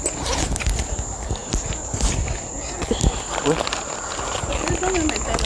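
Footsteps on hard paved ground with the knocks of a handheld phone being carried, including a sharp click about two seconds in. A woman's voice says a short "oui" twice in the second half.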